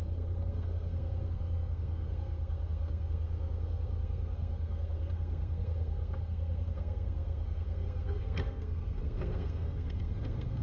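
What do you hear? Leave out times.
Side-by-side UTV engine running steadily while driving slowly over a rocky dirt trail, a low continuous drone.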